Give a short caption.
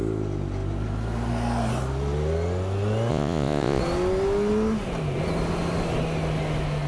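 Kawasaki Z1000SX's inline-four engine under way. The revs climb and fall repeatedly.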